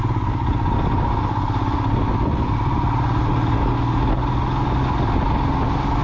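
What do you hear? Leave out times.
Motorcycle engine running steadily as the bike is ridden, heard from on the bike.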